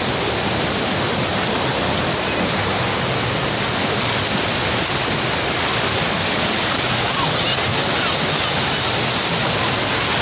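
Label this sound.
rapids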